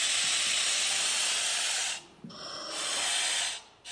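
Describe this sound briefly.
Oxygen hissing from a small resuscitation mask on a hose, held over a smoke-affected kitten's face.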